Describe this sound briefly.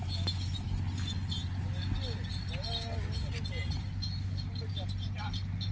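Men's voices calling out at a distance as they run with the bulls, over a steady low hum.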